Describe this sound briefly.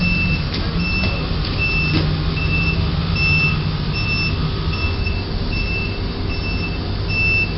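Box truck's reversing alarm beeping at an even pace, one high tone repeated over and over, as the truck backs up, with the low rumble of its engine underneath.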